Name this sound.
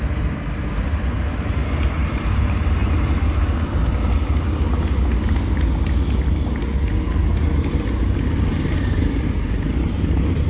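motorcycle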